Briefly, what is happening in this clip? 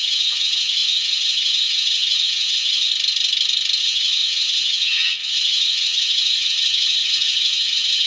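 Sound decoder in an HOm model of the RhB Tm 2/2 diesel tractor playing its diesel engine sound through a tiny speaker: a steady, thin, rattling engine sound with no bass while the model drives off.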